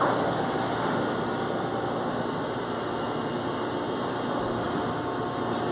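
Steady machinery noise, an even drone that does not change.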